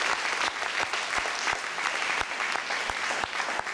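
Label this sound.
applause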